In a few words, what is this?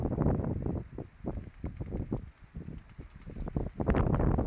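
wind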